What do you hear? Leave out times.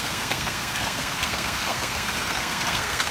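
A hailstorm with heavy rain falling in a dense, steady hiss, sprinkled with scattered sharp ticks of hailstones striking.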